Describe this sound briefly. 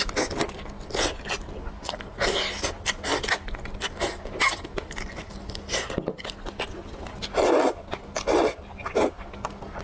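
Close-miked eating of glass noodles in sauce and soft bread: wet chewing and lip smacks.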